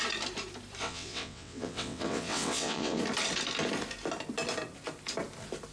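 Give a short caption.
Irregular clattering and clinking: quick runs of sharp knocks in a few clusters with short quieter gaps between them.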